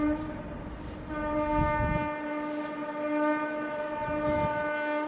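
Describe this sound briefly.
The air horn of the Puducherry–New Delhi Superfast's locomotive sounding as the train nears the bridge.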